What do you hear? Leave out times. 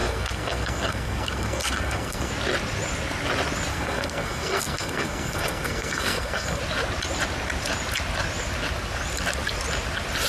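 Grilled prawn shells cracking and snapping as they are pulled apart and peeled by hand.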